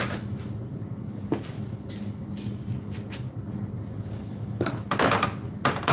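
Wire rack being set down and shifted on a plastic tray: several separate knocks and rattles, the loudest two near the end, under a second apart.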